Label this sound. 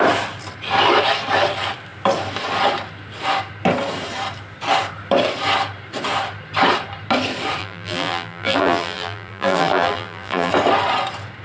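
pot stirring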